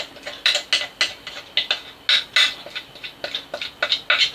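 A utensil scraping and knocking against the inside of a mixing bowl as cake batter is scraped out into a loaf tin, a quick run of short clicks, about three or four a second.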